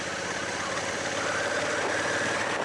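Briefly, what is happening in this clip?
Honda Africa Twin's parallel-twin engine running as the motorcycle rides along a gravel dirt track, its note rising and falling with the throttle over a steady rush of noise.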